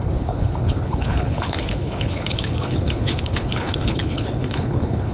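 Dog chewing raw chicken, a string of wet crunches and clicks from about a second in, over a steady low rumble.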